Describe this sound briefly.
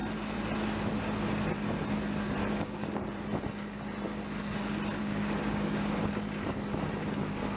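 Small narrow-gauge locomotive engine running steadily as the train pushes a flat wagon loaded with rails along the track, with the rattle of wheels on rail.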